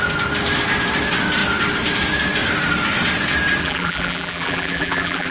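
Polycarbonate corrugated sheet extrusion line running steadily: a mechanical hum with a whine that slowly wavers in pitch and many light ticks.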